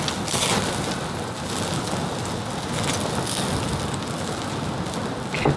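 Charcoal fire crackling and steak fat sizzling on a small tabletop charcoal grill, with scattered sharp pops as fat drips onto the coals and flares up. A louder clatter about five and a half seconds in.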